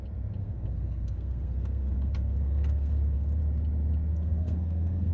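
Steady low engine and road drone heard inside a moving Pontiac Grand Prix, growing gradually louder, with scattered faint light clicks.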